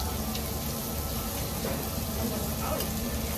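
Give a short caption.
Meat sizzling on a tabletop Korean barbecue grill plate: a steady hiss over a low, steady hum.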